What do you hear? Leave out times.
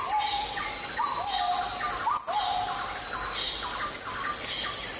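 Birds and insects calling.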